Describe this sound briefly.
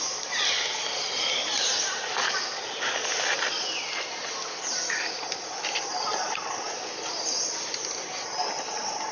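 Outdoor forest ambience: many high-pitched chirps and short falling calls from wild animals over a steady background.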